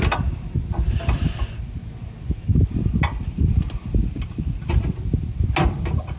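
A hand wrench turning a bolt on a brake master cylinder mounting, with irregular metallic clicks and scraping; the bolt is coming free without resistance.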